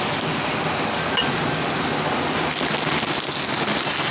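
A cleaver chopping on a thick wooden chopping block. A couple of single knocks come first, then a fast run of chops starts about two-thirds of the way in.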